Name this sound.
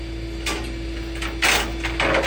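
tow truck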